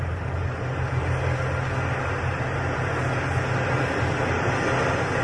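A steady low rumbling drone with a hiss over it, swelling slightly about four and a half seconds in: a machine-like soundscape under the dance.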